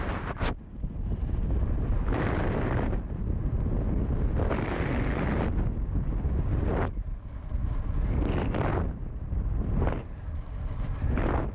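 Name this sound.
wind noise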